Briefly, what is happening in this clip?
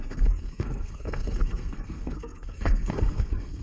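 Commencal Clash mountain bike clattering down a rocky trail: tyres crunching over loose stones and dirt, with irregular sharp knocks as the bike hits rocks.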